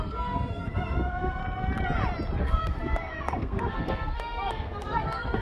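Spectators shouting and cheering on runners, several voices overlapping in long drawn-out yells, with wind rumbling on the microphone.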